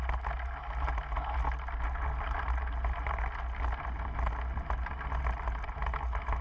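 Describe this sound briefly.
Wind buffeting the microphone of a camera on a mountain bike coasting downhill, mixed with the rumble of knobby tyres over bumpy grass and the light rattle of the bike. Steady throughout, with small clicks from the bumps.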